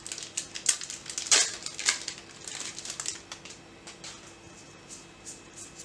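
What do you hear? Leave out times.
MetaZoo trading cards and a foil booster pack handled by hand.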